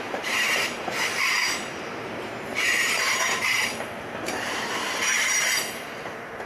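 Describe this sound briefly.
SBB passenger train wheels squealing on the rails in repeated high-pitched bursts, five in all, over a steady rolling rumble.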